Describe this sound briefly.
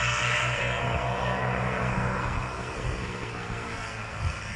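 Powered paraglider's engine and propeller droning steadily overhead.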